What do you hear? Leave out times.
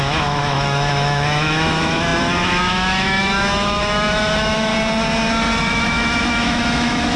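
100cc two-stroke kart engine at racing speed, heard onboard.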